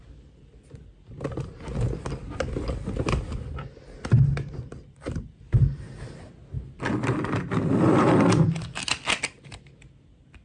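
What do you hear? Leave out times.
Small hard-plastic doll figures clicking and knocking against each other and the tabletop as they are handled, with a few short rustles.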